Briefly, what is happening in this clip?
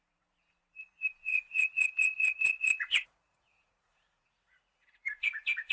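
A bird singing: three short phrases of quick, repeated high chirps.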